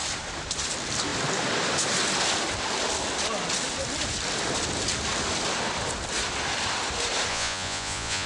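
Surf breaking and washing over a pebble beach, a steady crackling hiss, with wind buffeting the microphone.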